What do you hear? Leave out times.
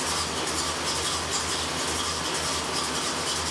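A 1985 Corvette's 5.7-litre V8 idling steadily while its air conditioning is being recharged with R-12.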